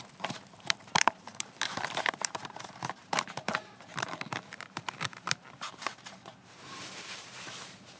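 A foil-lined freeze-dried meal pouch crinkling and crackling in irregular sharp bursts as it is handled and torn open at the top. A steady hiss follows about six and a half seconds in.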